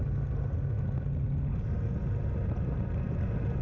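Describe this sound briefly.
Steady rush of wind over the microphone of a camera on a moving motorcycle, with the motorcycle engine running at road speed underneath.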